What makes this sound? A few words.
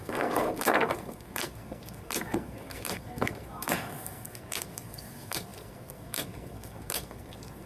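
trading cards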